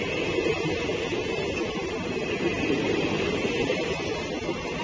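Indian Railways ICF passenger coaches passing at speed close to the track: a steady noise of steel wheels running on the rails.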